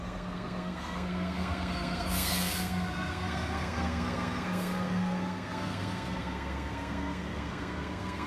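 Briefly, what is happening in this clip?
British Rail Class 66 diesel-electric freight locomotive, with its two-stroke EMD V12 engine, running past at low speed hauling empty flat wagons. A steady deep engine drone is heard under a faint rising whine.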